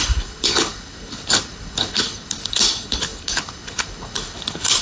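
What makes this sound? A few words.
slime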